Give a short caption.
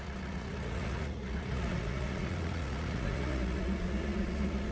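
2005 Case 580 Super M backhoe's four-cylinder diesel engine running steadily while the loader and backhoe are worked.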